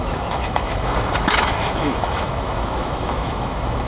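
Handling sounds from a landing net and fly rod: a sharp click at the start, a small tick, and one louder knock about one and a half seconds in, over a low steady wind rumble.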